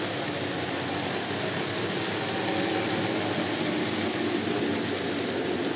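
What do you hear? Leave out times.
N gauge model trains running on the layout: a steady rolling rumble of small wheels on track with a faint wavering motor whine.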